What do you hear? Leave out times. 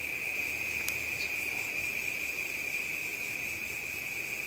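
Crickets trilling at night, one steady high-pitched chirring that goes on without a break, faint.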